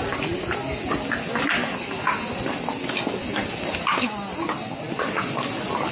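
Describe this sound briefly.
Scattered sharp taps and clicks at irregular intervals, over a steady high-pitched drone: footsteps and ambience of people walking.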